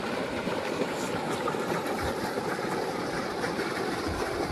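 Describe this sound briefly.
A heavy jet of well water gushes steadily from a 6-inch irrigation pipe into a flooded channel.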